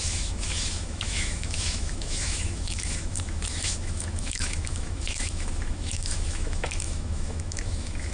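Hands rubbing and kneading a gritty brown scrub over skin on an arm and shoulder: irregular short scratchy rasps, many strokes, over a steady low hum.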